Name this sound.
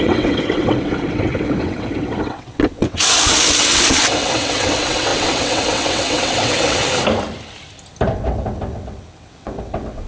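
water tap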